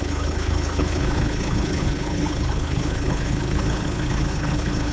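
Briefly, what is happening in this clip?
Daewoo Winstorm's VCDi 16-valve diesel engine idling steadily with the bonnet open.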